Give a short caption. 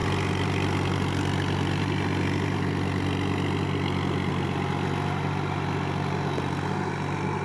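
Massey Ferguson 1035 DI tractor's three-cylinder diesel engine running steadily while it drives on cage wheels through a flooded paddy field.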